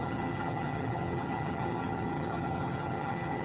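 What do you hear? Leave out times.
A steady, unchanging hum made of several fixed tones at one level throughout.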